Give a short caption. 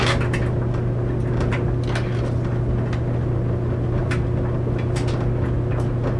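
Clothes dryer running: a steady low hum with irregular sharp clicks and knocks from laundry tumbling in the drum.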